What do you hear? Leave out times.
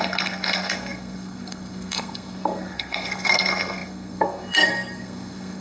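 Ice cubes dropped into a drinking glass, clinking against the glass about half a dozen times.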